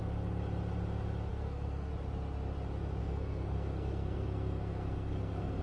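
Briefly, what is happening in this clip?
Motorcycle engine with an Akrapovic header and the stock muffler, running steadily at cruising speed under road and wind rush.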